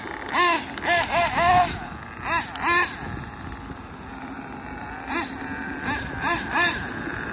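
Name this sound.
RC car engine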